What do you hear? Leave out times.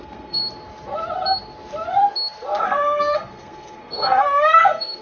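A dog whining and crying while its leg is held and bandaged: a string of about six drawn-out, wavering cries.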